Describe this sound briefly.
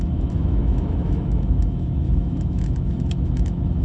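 Inside a GO Transit coach on the highway: a steady low engine and road rumble with a constant hum, and light, frequent clicks and rattles from the cabin fittings.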